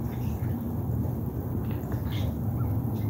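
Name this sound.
water splash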